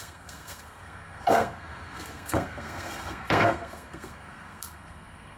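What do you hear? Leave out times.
Plywood strips knocking on a wooden workbench as they are handled and set down: a light tap.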